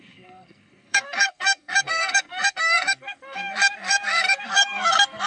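A Canada goose call blown by a hunter in a fast run of honks and clucks, several notes a second with sharp breaks in pitch, starting about a second in and going on past the end.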